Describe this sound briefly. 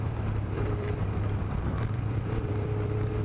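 Motorcycle engine running at road speed, heard from on board with a steady rush of wind and road noise.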